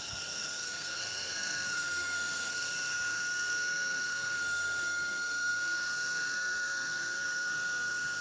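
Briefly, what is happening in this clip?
Small coaxial RC helicopter hovering at low rotor head speed.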